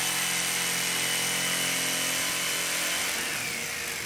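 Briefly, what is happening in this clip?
DeWalt corded jigsaw cutting through an MDF panel along a marked line. The motor runs continuously.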